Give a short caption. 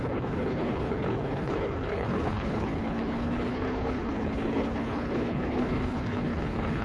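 KTM RC390's single-cylinder four-stroke engine under hard riding on a track.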